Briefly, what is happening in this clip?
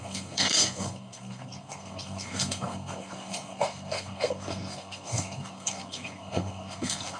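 Watermelon being eaten up close.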